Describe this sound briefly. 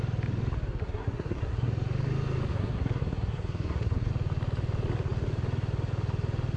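Motorcycle running at low road speed, heard from the rider's seat as a steady low rumble.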